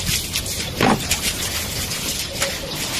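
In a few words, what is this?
garden hose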